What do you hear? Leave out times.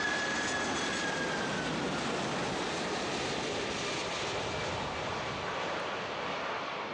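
Boeing 747-400ER on landing approach: the jet roar of its four engines grows louder as it flies in, with a high whine over the rush.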